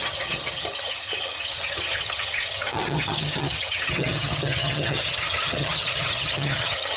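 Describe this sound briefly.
Chopped onions sizzling as they fry in hot cooking oil, stirred with a wooden spoon scraping around an aluminium pot.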